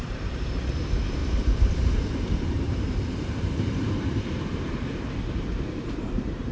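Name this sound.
wind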